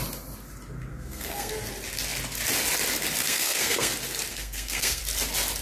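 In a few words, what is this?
plastic bag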